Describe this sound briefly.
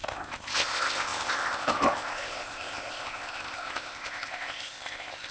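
Rice being swished by hand in water in a stainless steel basin.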